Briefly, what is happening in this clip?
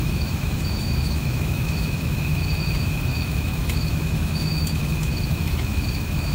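Insects calling at night.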